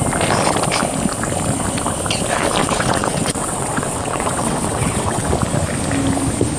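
Banana-flower and lentil curry bubbling thickly in the pan, with dense irregular crackling and popping, a spoon of ghee just added at the end of cooking. A steady high-pitched drone runs behind it.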